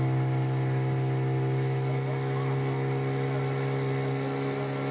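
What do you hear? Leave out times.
A motorboat's engine running steadily at cruising speed, heard from on board: an even drone that holds one pitch throughout.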